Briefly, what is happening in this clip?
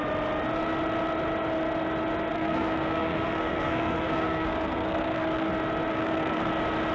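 Radio-controlled model plane's motor and propeller running steadily, heard from the onboard camera with a heavy rush of wind noise.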